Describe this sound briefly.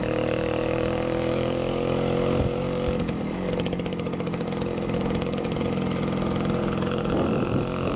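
Engine of a moving vehicle running steadily, its pitch drifting up and down with speed.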